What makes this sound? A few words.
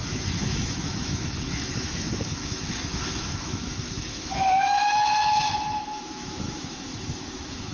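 steam whistle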